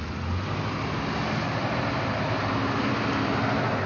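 Toyota FJ Cruiser's engine running steadily while the 4x4 drives off-road, a low even hum under a steady rushing noise.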